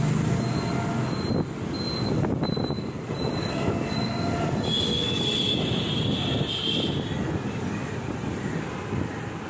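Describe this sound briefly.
Wind rushing over a phone's microphone with the rumble of a motor scooter riding along a road.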